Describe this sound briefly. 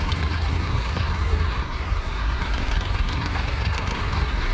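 Ford 4100 tractor's three-cylinder diesel engine running steadily under load while pulling a plough.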